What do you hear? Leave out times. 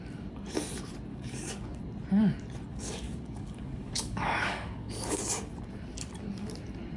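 Close-miked mouth sounds of eating green-lipped mussels in Cajun butter sauce: wet chewing, smacking and sucking the meat off the shell.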